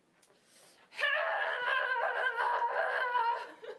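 A young person bursting into loud laughter about a second in, lasting about two and a half seconds before dying away: breaking character and spoiling the take.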